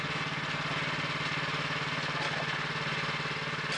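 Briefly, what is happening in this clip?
Small gasoline engine of a homemade kinetic log splitter running steadily.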